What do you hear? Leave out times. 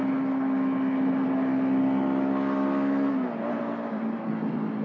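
Vitacci XMT 250 motorcycle engine accelerating through the gears, heard from the rider's seat.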